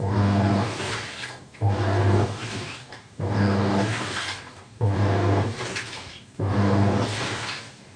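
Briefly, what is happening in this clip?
Toshiba Star Crystal Drum 5 kg washing machine in its wash stage.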